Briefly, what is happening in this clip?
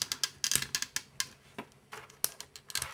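Irregular plastic clicks and knocks of a hair dryer's case, handle and cover plate being handled and fitted back together.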